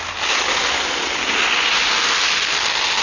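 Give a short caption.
Rice grains pouring in a thin stream from a swinging cone pendulum onto paper.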